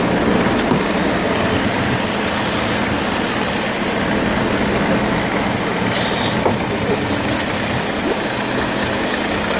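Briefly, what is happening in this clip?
Underwater ambient noise: a steady hiss over a low hum.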